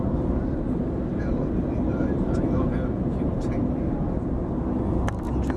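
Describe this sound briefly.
Steady road and engine noise heard from inside a car's cabin at expressway speed, a continuous low rumble of tyres and engine.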